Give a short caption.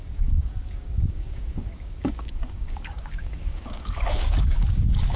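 Shallow water sloshing and splashing as a person wades and handles plastic-bottle fish traps.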